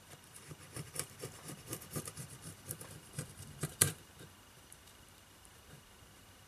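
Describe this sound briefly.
Scraping and scratching on a smartphone's frame.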